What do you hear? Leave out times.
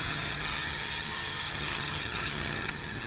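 Several racing ATV engines, among them a Yamaha YFZ450, revving at a start line.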